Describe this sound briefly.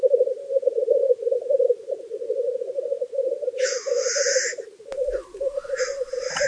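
Male black grouse lekking.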